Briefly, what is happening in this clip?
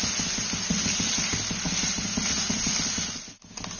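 Grated coconut, onion and green chillies sizzling in hot coconut oil in a non-stick pan while being stirred with a wooden spatula, a steady frying hiss with light scraping.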